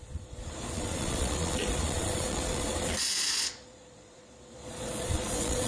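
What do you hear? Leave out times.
Arc welder laying tack welds on a sheet-steel patch panel.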